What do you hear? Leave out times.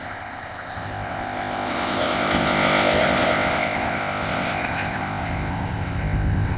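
Jeep Cherokee 4x4 driving past close by through snow and puddle ice.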